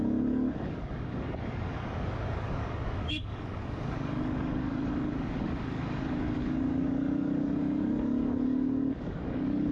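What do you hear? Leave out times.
Yamaha R15 motorcycle's single-cylinder four-stroke engine running under the rider, with wind and road noise over the rough, gravelly surface.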